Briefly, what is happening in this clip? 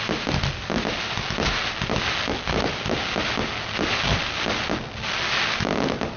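Fireworks display: aerial shells bursting in a rapid, irregular string of bangs and pops.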